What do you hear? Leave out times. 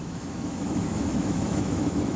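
Waste-oil burner firing with its air blower.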